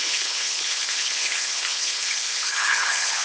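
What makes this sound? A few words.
hiss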